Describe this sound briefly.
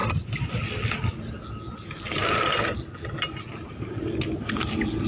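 Wire mesh cage rat trap being pulled out of dry rice straw and handled.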